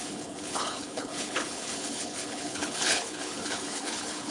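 Soft kitchen handling sounds: light clinks and rustles of utensils and dishes as food is worked by hand, with a few short knocks, over a faint steady hum.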